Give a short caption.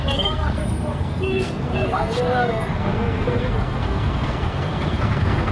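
Busy roadside market: people's voices talking over the running of passing motorbikes and auto-rickshaws.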